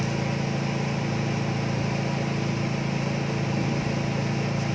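A steady low hum, even and unchanging throughout.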